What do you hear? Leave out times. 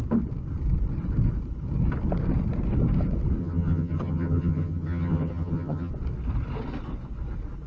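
UAZ-2206 van driving over a rough forest dirt track, heard from inside the cab: the engine runs under a steady rumble, broken by frequent knocks and rattles from the body as it bumps over ruts.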